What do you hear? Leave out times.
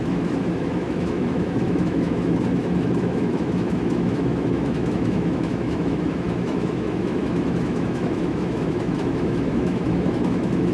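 Steady, even rumbling background noise at an unchanging level, with no speech.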